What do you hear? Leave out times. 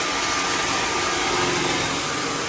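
iRobot Roomba s9+ robot vacuum running as it cleans a hard floor.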